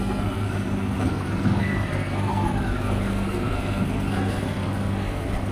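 Steady low mechanical hum, with faint children's voices and squeals in the background.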